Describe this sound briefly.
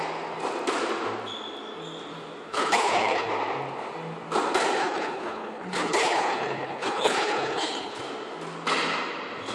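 Squash ball struck back and forth in a rally.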